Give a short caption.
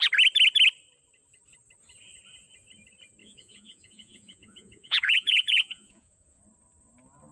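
Sooty-headed bulbul singing.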